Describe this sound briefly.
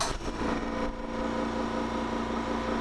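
A steady low machine hum.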